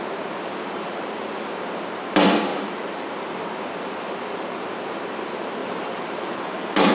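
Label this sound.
cornhole bag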